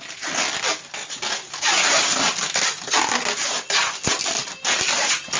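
Clear plastic food containers and plastic wrap crinkling and rustling in irregular bursts as they are handled and packed, with a light knock about four seconds in.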